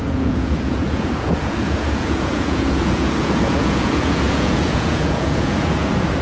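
Steady low rumble and rushing noise from a standing Amtrak passenger train, with wind on the microphone; a single brief knock about a second in.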